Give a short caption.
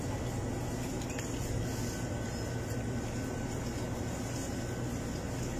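Steady hum and hiss of air conditioning, with a few faint clicks.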